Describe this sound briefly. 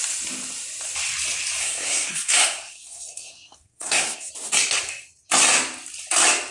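Dry tile mortar poured from its sack into a plastic mortar tub as a steady hiss.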